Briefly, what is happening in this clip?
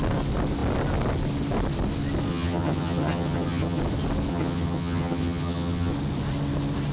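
Motorboat engine running steadily under way, a constant low drone mixed with the rush of the churning wake and wind buffeting the phone's microphone.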